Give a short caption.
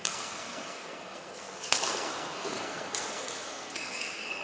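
Badminton rally in a large hall.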